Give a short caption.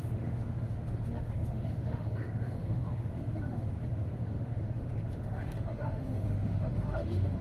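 Inside a moving coach bus: a steady low rumble of engine and road noise.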